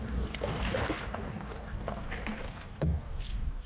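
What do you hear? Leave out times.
Kayak on the water: paddle splashes and water trickling and dripping from the blades, with many small sharp splashes.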